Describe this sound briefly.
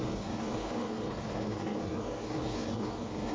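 Screw conveyor for sand and cement running: a steady rattling rumble from the auger turning in its steel tube.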